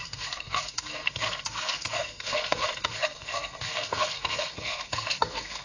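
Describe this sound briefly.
A slotted spatula scrapes and stirs peanuts and chana dal around a non-stick kadai in hot oil, making a rapid clatter over a light sizzle of the frying tempering.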